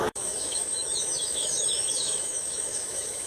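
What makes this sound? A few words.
birds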